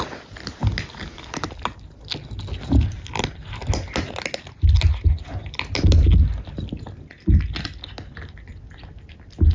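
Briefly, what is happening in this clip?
Kittens eating dry kibble: irregular crunching and chewing throughout.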